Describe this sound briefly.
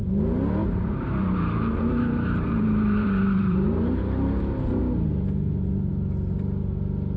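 LS V8 engine of a Mazda Miata NB drift car, heard from inside the cabin, revving up and dropping back again and again under hard throttle.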